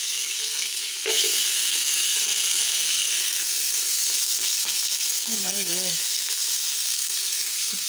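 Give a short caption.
Boiled beef chunks hitting a little hot oil in an aluminium stockpot.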